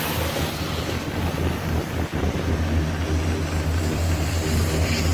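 Open-air Doppelmayr cabriolet gondola cabin running along the haul rope: a steady low hum with wind rushing past. It grows louder and rougher near the end as the cabin reaches a lift tower.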